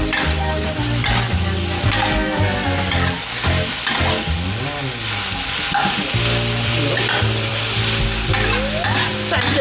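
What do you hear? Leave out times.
Sliced pork and bell peppers sizzling in a stainless steel wok while a metal spatula stirs and tosses them, scraping and clinking against the pan again and again.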